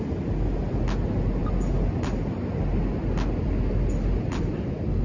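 Wind buffeting the microphone in a heavy, fluctuating low rumble over ocean surf, with sharp clicks about once a second.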